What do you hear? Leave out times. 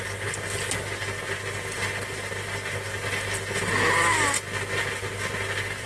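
Mother cat purring steadily while nursing her kittens.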